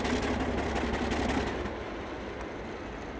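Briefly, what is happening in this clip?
MLW RS-18u diesel locomotive working as it moves a cut of covered hopper cars, its engine rumbling steadily and the cars rolling.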